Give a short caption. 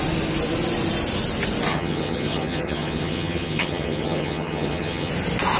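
Diced chicken sizzling and steaming on a stainless-steel flat-top griddle as metal scrapers chop and turn it.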